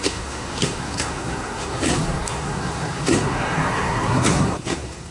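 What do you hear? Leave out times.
Small hand carving blade scraping and picking at the dry deadwood of a shimpaku juniper trunk while carving shari. It gives irregular sharp ticks and clicks, with stretches of soft scraping.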